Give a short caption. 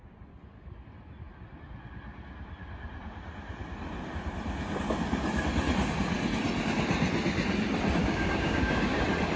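Freight train of empty flat wagons rolling through, wheels clattering over the rails.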